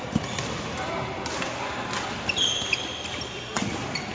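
Indoor court game: sharp thuds from a ball and feet on a gym floor, a short sneaker squeak about two and a half seconds in, over background voices.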